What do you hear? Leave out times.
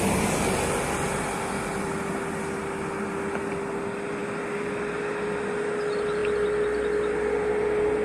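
Kenworth heavy truck's diesel engine labouring uphill, its note climbing slowly.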